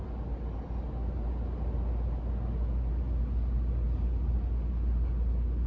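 Interior running noise of a Kita-Osaka Kyuko 9000 series trailer car (no traction motors) travelling through a subway tunnel between stations: a steady, deep rumble of wheels on rail that grows slightly louder about a second in.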